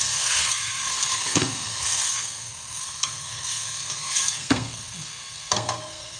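Diced tomatoes sizzling with onion, garlic and spices in hot oil in a stainless steel pot, stirred with a spatula. The sizzle grows gradually quieter, and a few sharp knocks of the spatula against the pot come at intervals.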